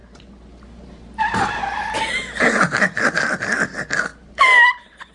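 Laughter, choppy and breathy, starting about a second in and running for about three seconds. A few short, higher laughs from a young girl follow near the end.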